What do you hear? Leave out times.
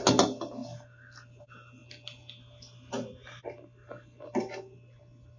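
Metal spoon scraping and knocking against steel cookware as thick curry is served into a steel bowl. A brief scrape comes first.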